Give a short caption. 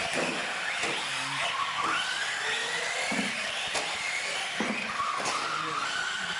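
Radio-controlled UTV trucks racing, their motors whining in a high pitch that rises and falls as they speed up and slow down. Scattered short knocks run through it.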